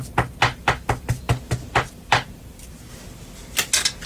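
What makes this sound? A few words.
ink pad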